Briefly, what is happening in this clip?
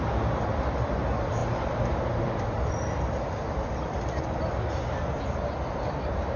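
Dense roundabout traffic heard from the open top deck of a tour bus: a steady rumble of engines and road noise.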